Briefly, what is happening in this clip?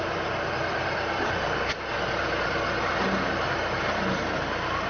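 Jeep Wrangler engine running steadily at low revs while crawling over rocks, with a few sharp knocks of tyres and stones against rock.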